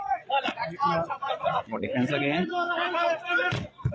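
Men's voices talking and calling out, with a sharp slap of the volleyball on the blockers' hands right at the start and another sharp hit of the ball just before the end.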